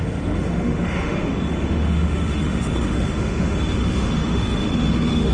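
Steady low hum and hiss of background noise in a large room, with a thin high whine joining about one and a half seconds in.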